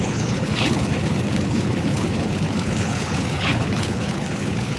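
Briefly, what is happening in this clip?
Inside a lorry cab on a wet road: the HGV's diesel engine and tyres make a steady low drone, with a faint hiss of rain and spray.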